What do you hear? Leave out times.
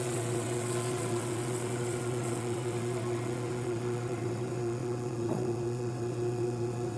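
Wood-Mizer LT50 band sawmill running: a steady low hum under a constant rush of machine noise.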